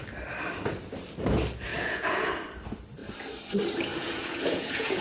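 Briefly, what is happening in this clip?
Water running and splashing in a restroom sink in irregular gushes.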